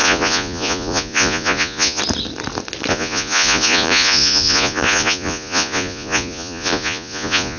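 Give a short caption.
Burning leopard-print ballet flats crackling and popping in a small open fire, a dense, irregular run of small snaps throughout.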